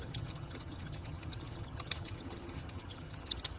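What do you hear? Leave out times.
Rain dripping.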